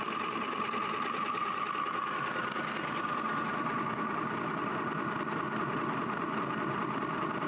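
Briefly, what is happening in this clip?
Large LG washing-machine motor-generator rig running steadily off a power inverter, making a loud, even mechanical running noise with a steady high whine.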